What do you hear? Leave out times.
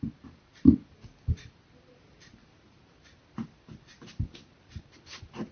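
Kitchen knife cutting through a block of pizza cheese and knocking on a wooden cutting board: scattered soft taps and thumps.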